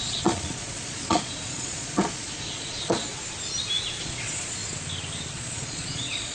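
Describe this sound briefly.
Steady chopping.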